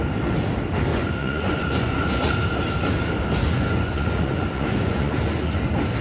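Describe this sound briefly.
NYC Subway L train rolling past close along an elevated platform.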